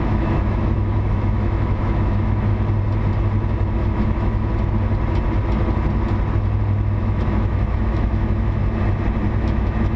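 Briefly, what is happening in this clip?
Scania SBA 111 (Tgb 30) truck's six-cylinder Scania D11 diesel engine droning steadily while cruising, heard inside the cab.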